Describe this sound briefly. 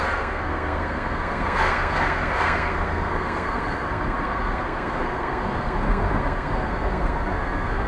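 Steady engine and tyre noise of a car being driven, heard from inside the cabin.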